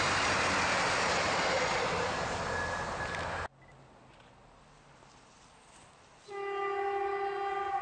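Ex-NS Wadloper diesel railcar (SKPL SN83) passing close by, with loud engine and wheel noise that cuts off suddenly about three and a half seconds in. After a quiet stretch, an approaching railcar sounds its horn about six and a half seconds in, a single steady blast of about a second and a half.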